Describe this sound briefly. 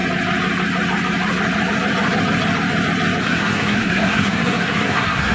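An engine running steadily with a fast, even beat.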